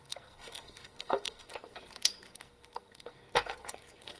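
Small clicks and clinks of hands working a fog light's metal mounting bracket and plastic thumbwheel screw loose to take the bracket off, with a few sharper clicks, the loudest about three and a half seconds in.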